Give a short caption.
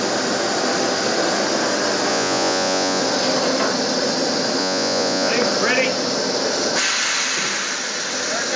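Pneumatic riveting equipment running loud and steady with a hissing, mechanical noise.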